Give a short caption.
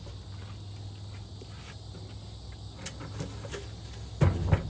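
A plastic in-channel wind deflector being handled and worked in the door's window channel: a few scattered clicks and knocks.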